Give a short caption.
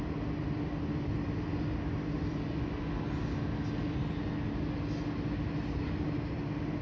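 A boat's diesel engine runs steadily, a low hum with a constant pitch over an even rumble.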